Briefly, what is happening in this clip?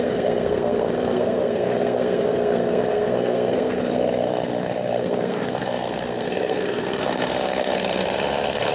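Chinese-made gas chainsaw running throughout, revving up in repeated swells while it cuts through a tree limb.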